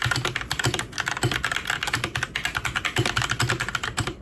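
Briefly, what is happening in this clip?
Unmodded Royal Kludge RK837 mechanical keyboard with Huano red switches.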